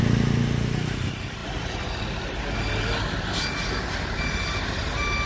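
A large truck's engine running close by, fading away after about a second. From about three seconds in, a reversing alarm starts sounding in short repeated beeps.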